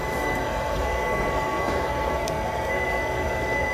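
Creality Ender 2 3D printer running its pre-print purge: the stepper motors give a steady high whine of several fixed pitches over a low hum, with a few faint clicks.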